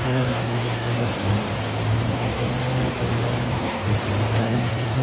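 Tropical forest ambience: insects droning steadily in a high, even buzz over a low hum, with two short falling chirps, one at the start and one about two and a half seconds in.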